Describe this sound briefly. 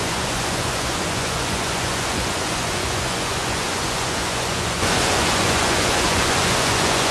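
Triple Falls in flood: a steady, dense rush of fast-moving water with no break.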